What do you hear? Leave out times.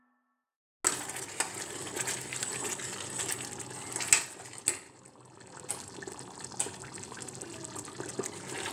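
Kitchen sounds.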